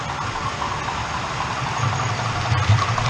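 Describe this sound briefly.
OO gauge model class 50 diesel locomotive on a DCC layout, its engine sound running with a low buzz as it hauls its coaches past, growing louder as it approaches.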